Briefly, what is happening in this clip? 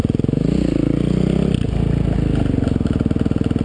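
Dirt bike engine running under way, heard from the rider's helmet.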